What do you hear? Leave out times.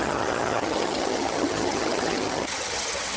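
Steady rushing water of a fast-flowing shallow river over stones, mixed with wind.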